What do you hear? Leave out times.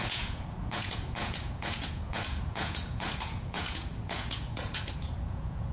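Tokyo Marui Sig P226 gas blowback airsoft pistol firing on green gas: a string of sharp cracks from the shots and BBs striking the targets.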